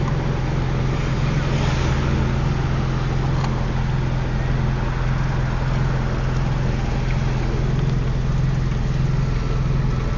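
Car cabin noise from inside a passenger car: a steady low engine hum with road and traffic noise.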